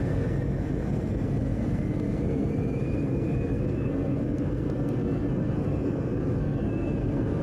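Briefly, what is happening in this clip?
Airbus A320's jet engines heard inside the cabin.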